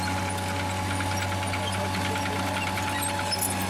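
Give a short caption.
Tank engine running steadily.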